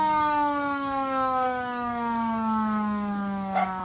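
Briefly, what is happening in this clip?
Mechanical police siren winding down, one long tone falling slowly and steadily in pitch as it fades.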